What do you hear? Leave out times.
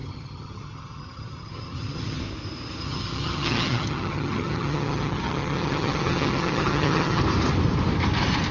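MAN TGS 33.440 truck's diesel engine running as the loaded container truck approaches and drives past.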